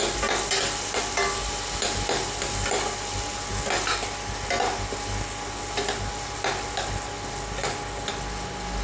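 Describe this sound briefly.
A metal ladle stirring shallots, tomatoes and chillies frying in oil in a stainless steel kadai.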